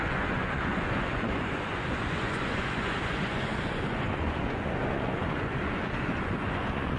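Wind buffeting the microphone: a steady rushing noise with a gusty low rumble, and no bird calls.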